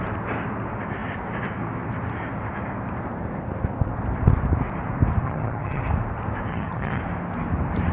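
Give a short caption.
Metal shopping cart pushed along a concrete sidewalk, its wheels and wire basket rattling and knocking irregularly over a steady background noise.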